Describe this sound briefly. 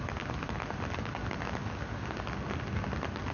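Steady rain pattering on an umbrella, with many separate drop hits. Under it.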